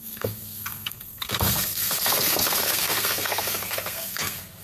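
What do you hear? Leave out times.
Packed snow crunching and crackling.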